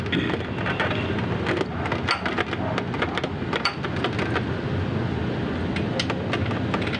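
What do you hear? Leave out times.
Repeated small metal clicks and light knocks as a 28mm Koso carburetor is pushed onto its intake and its throttle cable fitted. Under them runs a steady loud rumble of background noise.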